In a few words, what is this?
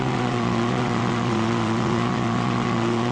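vehicle engine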